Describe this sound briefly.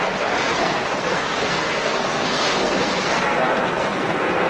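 Heavy earth-moving machinery at work.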